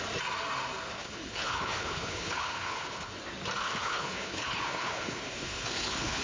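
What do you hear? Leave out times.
Steam tank locomotive No 34 working slowly.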